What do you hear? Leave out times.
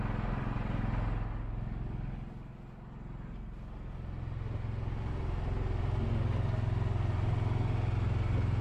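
Engine aboard a wooden outrigger fishing boat running steadily with a low drone.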